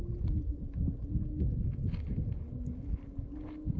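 Small scattered clicks and knocks of coral rubble and a plastic colander being worked by hand in shallow tide-pool water, over a low rumble and a faint steady hum.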